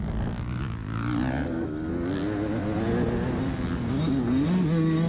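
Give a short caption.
Dirt bike engine revving hard under race riding, its pitch repeatedly climbing and dropping as the throttle is worked and the gears are changed.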